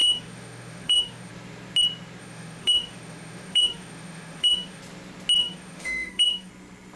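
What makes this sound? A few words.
radar detector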